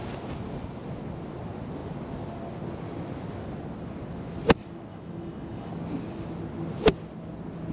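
Wind blowing on the microphone, with two sharp clicks about two and a half seconds apart in the second half, and a faint low drone behind them.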